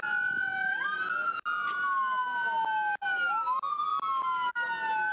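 Two or more police car sirens wailing at once, their slow rising and falling tones overlapping and out of step. The sound cuts out for an instant three times.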